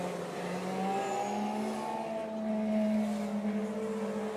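An engine running steadily, its pitch shifting slightly up and down.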